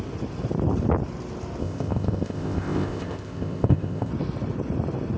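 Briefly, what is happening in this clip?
Street traffic noise with motorcycle engines running nearby, and wind buffeting the microphone of a camera moving along the road.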